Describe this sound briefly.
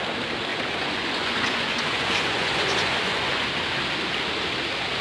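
Shallow rocky stream running over and between stones, a steady rush of water.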